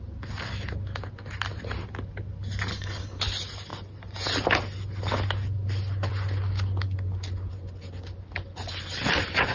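Paper pages of a small spiral-free notebook being handled and turned by hand: intermittent soft paper rustling, with a few sharp crinkles and taps, the loudest as a page is flipped near the end. A faint steady low hum lies underneath.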